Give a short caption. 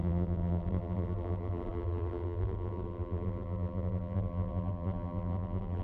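A BMW E30 318is's stock four-cylinder engine, heard from inside the cabin, running steadily under load.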